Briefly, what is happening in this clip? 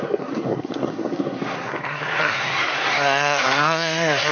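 Rally car on a gravel stage.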